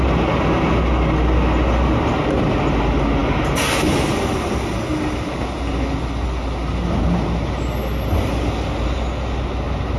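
MAN TGM 18.290 recycling truck's six-cylinder diesel engine running with a low rumble. There is a knock about two and a half seconds in and a short sharp hiss of air about a second later.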